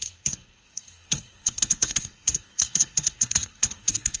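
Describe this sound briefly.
Typing on a computer keyboard: quick runs of keystrokes.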